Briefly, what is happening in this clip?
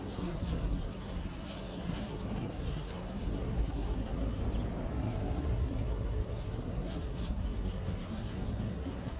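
Road traffic on a city street: a steady low rumble of passing vehicles.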